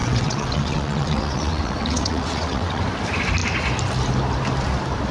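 Shallow creek water trickling steadily, with a few faint clicks.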